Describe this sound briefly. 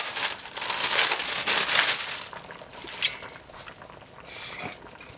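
Minced beef and diced vegetables sizzling in a hot cast-iron pot, stirred and scraped with a wooden spoon.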